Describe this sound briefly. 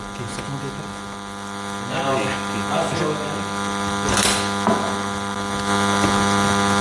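Steady electrical mains hum with many overtones, coming through the lecture-hall PA microphone.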